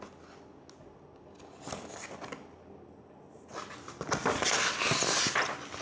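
A paperback picture book is handled close to the microphone: its pages rustle and crackle. There are a few soft clicks at first, a brief rustle, then louder, steady rustling for the last couple of seconds.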